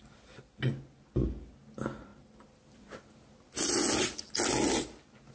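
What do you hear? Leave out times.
A person eating Korean instant noodles.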